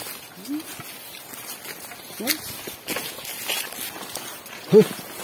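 Footsteps and rustling of people walking a jungle trail, with a few brief voice sounds; the loudest is a short, sharp one about four and a half seconds in.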